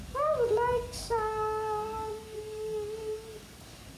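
A girl's voice humming a short tune without words: a few quick notes that rise, then one long held note that fades out near the end.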